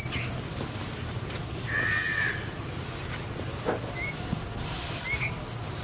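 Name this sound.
insect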